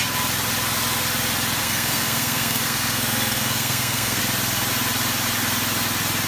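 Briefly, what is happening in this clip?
Small ride-on sweeper with a large rotary brush running steadily.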